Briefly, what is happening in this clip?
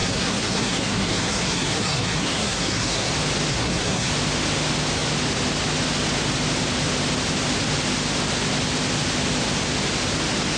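Steady, unchanging hiss with a low electrical hum beneath it: the noise of an old film transfer that carries no sound of its own.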